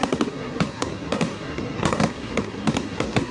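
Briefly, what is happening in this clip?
Fireworks display: aerial shells bursting in a rapid, irregular string of bangs and crackles.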